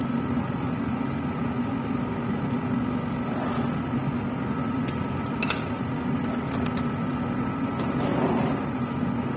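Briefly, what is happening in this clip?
Laminar air flow cabinet's blower running with a steady hum.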